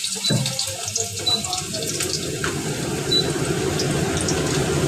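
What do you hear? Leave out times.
Potato pieces frying in hot mustard oil in a steel kadai: a steady sizzle.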